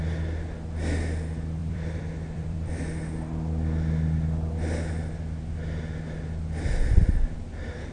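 A hiker breathing hard after a steep uphill climb, with a hissy breath about every two seconds. A low thump comes about seven seconds in.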